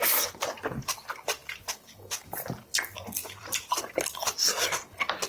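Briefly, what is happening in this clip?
Close-miked eating sounds of cockle bibimbap and beef-and-radish soup: wet chewing with many quick, irregular mouth clicks and smacks.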